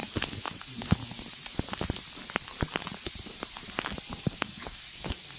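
Water dripping and plinking irregularly onto the cave river, a few sharp drops a second, over a steady high hiss.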